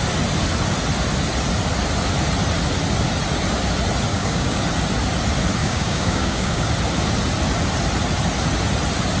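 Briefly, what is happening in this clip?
The Nile's rapids and falls at Murchison Falls: heavy white water rushing, a steady deep noise that does not change.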